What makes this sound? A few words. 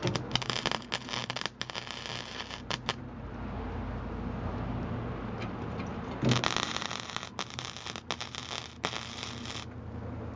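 MIG welder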